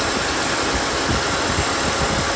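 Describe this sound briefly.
Car engine idling steadily with the bonnet open.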